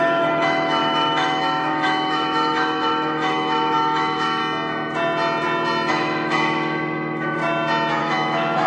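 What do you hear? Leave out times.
A concerto of ten church bells in A, cast by Barigozzi in 1950, played by hand from a wooden-lever keyboard in the tower: a fast, unbroken allegrezza, the traditional festive bell tune, with quick overlapping strokes that ring on into each other.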